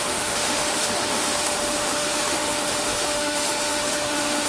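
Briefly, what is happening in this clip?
Oil rig machinery running steadily: an even rushing noise over a constant hum made of two steady tones.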